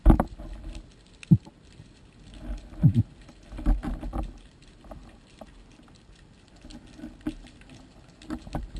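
Underwater sound picked up through the waterproof housing of a camera mounted on a speargun: scattered, irregular clicks and knocks with a few short low thuds and bursts of crackle.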